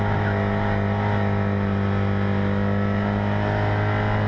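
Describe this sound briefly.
Citroën 2CV race car's air-cooled flat-twin engine, heard from inside the cabin, running hard.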